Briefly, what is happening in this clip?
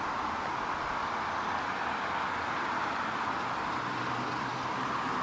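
Steady road traffic: cars passing on a multi-lane road, a continuous rush of tyre noise.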